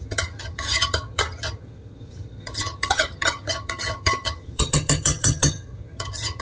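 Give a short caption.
A metal spoon scraping and knocking inside an opened tin can, working out thick condensed milk. It goes as a string of short metallic clicks and taps.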